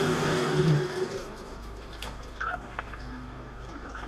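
Geared-head metal lathe running, then winding down and stopping about a second in. Afterwards coolant trickles and drips, with a few small clicks.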